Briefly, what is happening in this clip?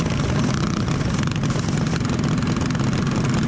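Racing go-kart's single-cylinder Predator 212 engine running at steady low revs, unbroken and at an even level, during a yellow-flag caution.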